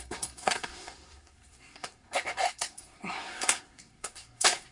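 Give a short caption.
Stiff clear plastic blister pack being handled and worked at with a small screwdriver: irregular clicks and crinkles of the plastic.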